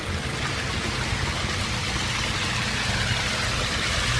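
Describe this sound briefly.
Koi pond waterfall splashing steadily, water driven by a 3000 gph pump spilling from clay pots down a rock wall into the pond.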